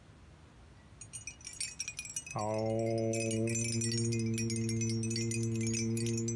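Glass wind chime tinkling: many quick, high clinks as the hanging glass pieces are pushed by hand and knock together. About two and a half seconds in, a steady low held note with overtones comes in under the chimes and holds.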